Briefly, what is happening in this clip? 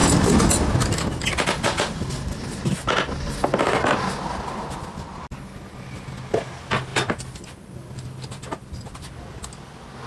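Laminated board panels being handled and set down on a workbench: a string of knocks and clatters.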